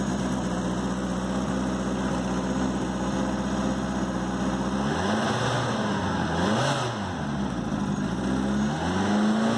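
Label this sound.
car engine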